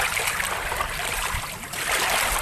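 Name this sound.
waves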